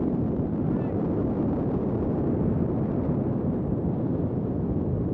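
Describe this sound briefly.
Steady rushing of wind on the microphone aboard a motorboat under way, with the boat's engine and water noise blended in.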